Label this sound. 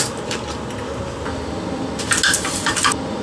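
frying egg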